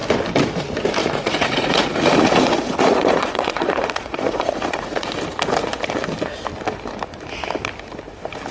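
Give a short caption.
Irregular crunching and scuffing on packed snow as two puppies bite and tug at toys dragged across it on lines, with the handler's footsteps crunching in the snow.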